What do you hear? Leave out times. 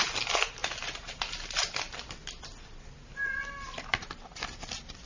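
Rustling and clicking from booster packs and cards being handled.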